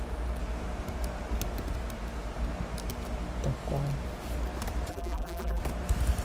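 Typing on a computer keyboard: scattered light key clicks, coming faster in the second half, over a low steady hum.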